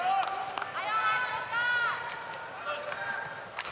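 Badminton rally: rackets striking the shuttlecock in a few sharp clicks, with short high squeaks from players' shoes on the court about a second in.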